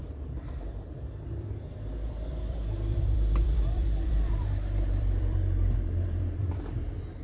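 Low rumble of a passing motor vehicle, swelling about two and a half seconds in and easing off near the end.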